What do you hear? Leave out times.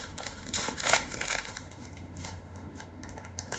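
Foil trading-card pack wrapper being torn open and crinkled by hand.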